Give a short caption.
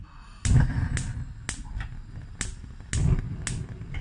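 Cooking sounds at a nonstick pot on a gas stove: a wooden spoon, a glass lid and a drinking glass knocking and clinking against the pot over cooking meat.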